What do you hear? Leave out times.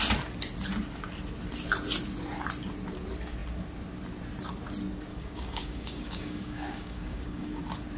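Close-up biting, crunching and chewing of a fried tortilla-style egg roll, with scattered crisp crunches.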